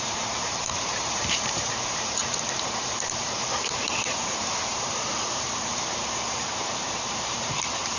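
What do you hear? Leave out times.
Small sharp clicks and taps, irregularly spaced, as tiny screws and a hex key are handled against a plastic shell holder and its metal mounting plate during assembly. A steady high-pitched whine runs underneath.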